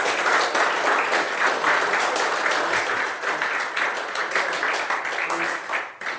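An audience applauding, dense steady clapping that fades away near the end.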